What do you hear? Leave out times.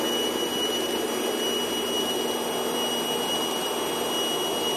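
Steady drone of a light single-engine propeller airplane in cruise flight, engine and propeller running evenly, with a thin high whine held on top.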